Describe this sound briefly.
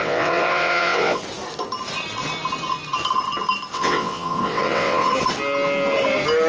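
A flock of sheep bleating several times, with a bell ringing among them.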